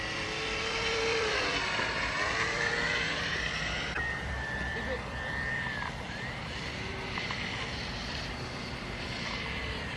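Homemade brushless electric motor, built from a CD-ROM drive motor, spinning a 6x3 propeller on a small model plane in flight: a thin whine that dips in pitch about one and a half seconds in, rises again and then wavers as the plane flies. A low rumble of wind runs under it.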